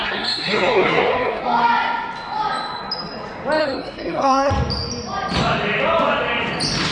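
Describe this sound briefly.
Voices calling and shouting in a large gymnasium.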